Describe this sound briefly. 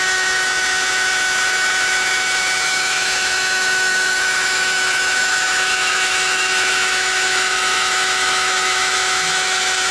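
CNC router spindle milling aluminium plate with an end mill: a loud, steady high-pitched whine over a hiss.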